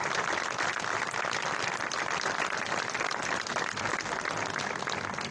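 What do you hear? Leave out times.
Audience applauding.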